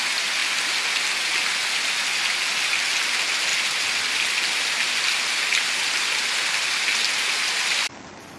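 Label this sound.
rain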